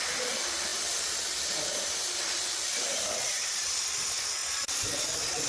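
Steady high-pitched hiss throughout. It breaks off sharply for a moment about four and a half seconds in, after which some low, irregular knocking and handling sounds join it.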